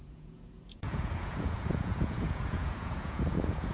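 Wind buffeting a handheld phone microphone outdoors: a gusty, uneven low rumble that starts abruptly about a second in, after a brief faint hum inside a parked car.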